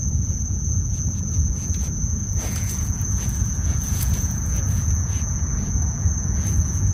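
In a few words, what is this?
cricket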